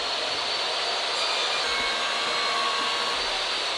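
A steady, even rushing noise with a faint whine in it, like air being blown by a motor.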